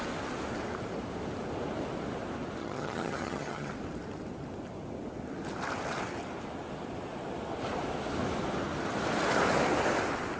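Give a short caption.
Sea water washing and splashing, with wind buffeting the microphone.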